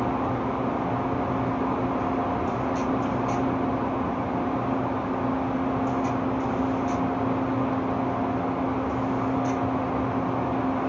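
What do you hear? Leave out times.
Steady, loud drone of drilling rig machinery on the rig floor: a constant low hum with a fainter, higher tone that comes and goes.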